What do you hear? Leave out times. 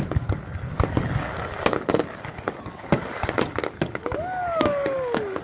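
Fireworks display: a rapid, irregular string of sharp bangs and crackles from aerial shells bursting overhead.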